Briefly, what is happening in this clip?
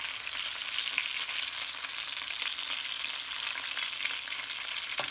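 Breaded chicken pieces shallow-frying in oil in a nonstick pan: a steady sizzle with fine crackling as a metal slotted spoon turns them over.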